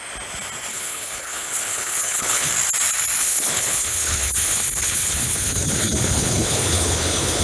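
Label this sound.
camp stove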